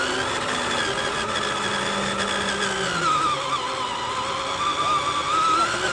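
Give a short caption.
Electric drive motors and gears of a Tamiya TXT-1 RC truck whining as it drives, picked up on board the truck. The whine wavers up and down in pitch.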